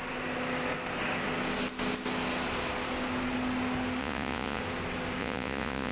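Ferry's engines droning steadily under a loud, even rush of noise from water and wind.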